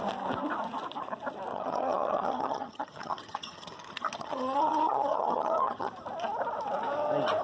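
A flock of chickens clucking, many short overlapping calls with scattered sharp clicks; the calls grow louder about four and a half seconds in.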